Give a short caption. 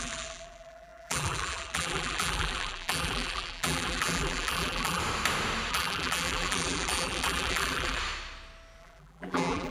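Repeated metal-on-metal hammer blows on a steel bar set against a BMW E39's rear wheel hub, each strike ringing briefly.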